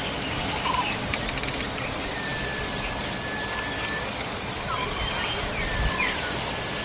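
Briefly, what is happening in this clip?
Wild birds calling over steady outdoor background noise.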